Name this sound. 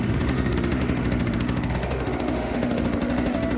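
brushcutter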